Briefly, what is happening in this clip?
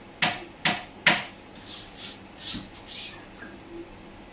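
Handling of a CR30 PrintMill belt-bed assembly.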